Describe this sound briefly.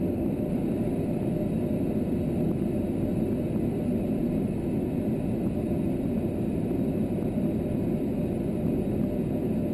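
Steady, loud engine and airflow noise of an airplane in flight, heard from inside the cockpit; an even, low rush with no change in pitch.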